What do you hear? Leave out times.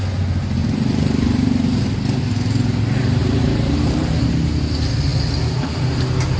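Steady low rumble of a motor vehicle engine running, with no sudden changes.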